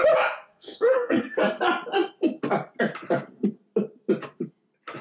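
A man laughing hard: a loud burst at the start, then a quick run of short 'ha' pulses, about four a second, that trail off near the end.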